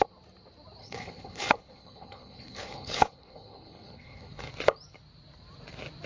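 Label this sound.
rooster, knife chopping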